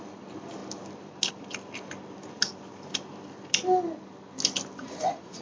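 Close-up eating sounds of a person chewing a mouthful of rice and curry: a string of sharp, wet mouth clicks and smacks, about one or two a second.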